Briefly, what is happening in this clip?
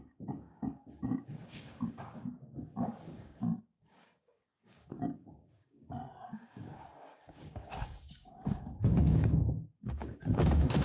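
Two deaf people vocalizing without words as they sign to each other, with grunts and laughter in irregular bursts.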